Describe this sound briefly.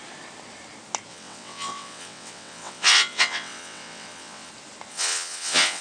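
Scattered light clinks and knocks, like utensils or cookware being handled.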